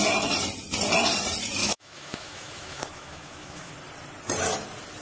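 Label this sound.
stirring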